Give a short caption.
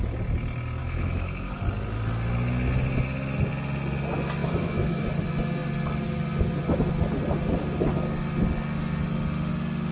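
Farm tractor engine running steadily while pulling a hay rake.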